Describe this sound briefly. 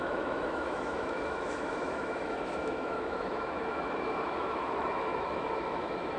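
Jet airliner engines running, a steady rush with whining tones that slowly drift down in pitch.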